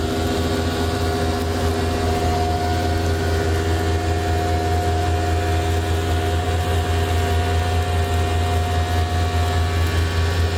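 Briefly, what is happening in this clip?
Case IH Puma 180 CVX tractor's six-cylinder diesel engine running steadily under load while pulling a slurry tanker.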